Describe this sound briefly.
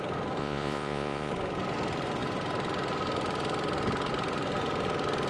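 Single-cylinder diesel engine of a two-wheel tractor running steadily under load as it pulls a loaded trailer through mud, with a fast, even beat.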